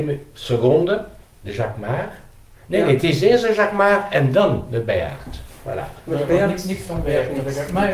Louvain, Belgique - Jacques Sergeys
Talking about the Leuven bells in the house of Jacques Sergeys, a former bellfounder. In this place, people speak dutch, but Jacques is perfectly bilingual.